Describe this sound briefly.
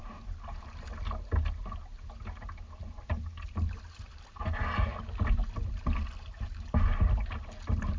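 Kayak moving across choppy water: water lapping and splashing against the hull, under a steady rumble of wind buffeting the microphone.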